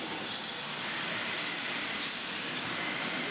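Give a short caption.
Several rear-wheel-drive RC drift cars running together: the cars' electric motors whine, rising and falling in pitch again and again, over a steady hiss and squeal of hard drift tyres sliding on the track.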